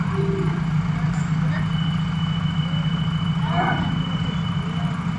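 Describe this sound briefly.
Diesel engines of a JCB backhoe loader and a tipper truck running steadily.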